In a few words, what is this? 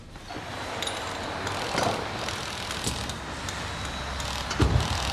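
car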